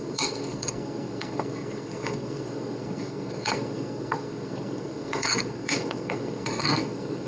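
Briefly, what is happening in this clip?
Metal spoon stirring milk and powdered sauce mix in a mixing bowl, with irregular clinks and scrapes of the spoon against the bowl's sides.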